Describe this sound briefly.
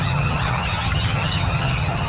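Many birds chattering and calling at once in a dense, continuous chorus, over a steady low rumble.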